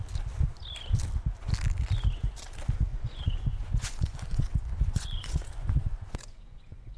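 Footsteps of someone walking while holding the camera, heard as a run of low thuds and rumble on the microphone. Over them a bird repeats a short, high, falling whistle about once a second. Both stop about a second before the end.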